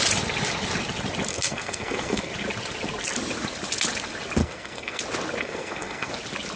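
Water trickling, with a few sharp clicks and knocks.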